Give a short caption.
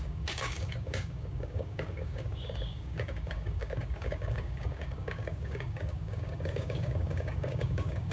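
Small screwdriver and fingers handling the aluminium case of a Maruti Suzuki SX4 engine control module while its screws are taken out, making scattered light metallic clicks and taps. A steady low hum runs underneath.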